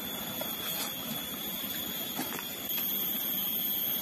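Forest insects droning steadily at a high pitch, with a few soft clicks from chewing grilled catfish.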